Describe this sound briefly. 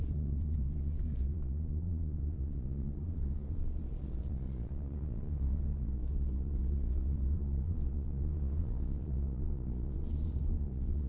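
Steady rumble of a car on the move, engine and tyre noise heard from inside the cabin, with a few brief hisses along the way.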